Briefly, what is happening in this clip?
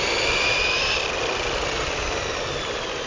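Six-wheel RC car's electric drive, heard from a camera mounted on the car and running with only one pair of driven wheels. The motor and gears whine, the pitch climbing each time it accelerates and falling when it slows, again and again, over rumble from the tyres on the asphalt.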